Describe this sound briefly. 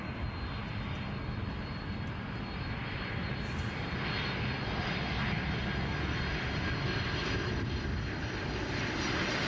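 Aircraft engines running loudly as a plane passes: a steady heavy rumble and rush with a thin high whine that slowly falls in pitch.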